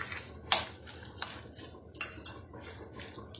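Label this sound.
fork and bowl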